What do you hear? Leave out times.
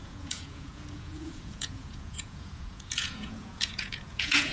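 Irregular sharp clicks and taps of small plastic toy parts being handled and pried apart.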